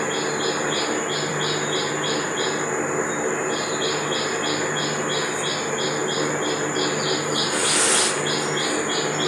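Insect chirping in a steady run of short high pulses, about three a second, pausing briefly about two and a half seconds in, over a faint steady high whine and a low hum. A brief scratchy rustle about seven and a half seconds in.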